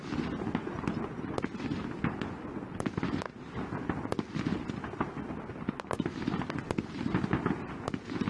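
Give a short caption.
Aerial fireworks display.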